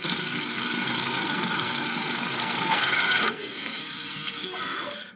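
Mini toy claw machine's small geared motors whirring as the claw moves, with a louder stretch of fast ratcheting clicks about two and a half seconds in; the noise drops after that and stops abruptly just before the end.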